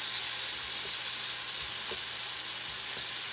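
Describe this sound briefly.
Battered squid pieces shallow-frying in hot oil in a large skillet: a steady sizzle, with a few faint clicks of forks turning the pieces against the pan.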